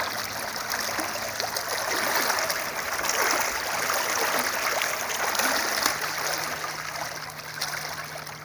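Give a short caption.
Water rushing and splashing along the hull of an inflatable boat under way, over the steady low hum of a Fisher 55 electric trolling motor.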